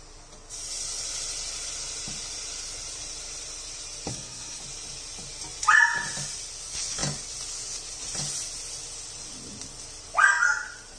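Hot saucepan sizzling steadily as milk is poured into the onion-and-flour roux, with a wooden spoon knocking against the stainless steel pan a few times. A small dog yaps briefly about halfway through and again near the end.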